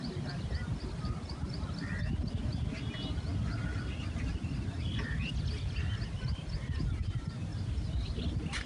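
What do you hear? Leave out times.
Open-air ambience: wind rumbling on the microphone.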